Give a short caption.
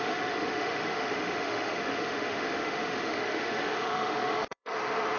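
Inficon refrigerant recovery machine running steadily, a motor-and-compressor hum with several fixed tones, as it pulls R-134a refrigerant out of a car's air-conditioning system.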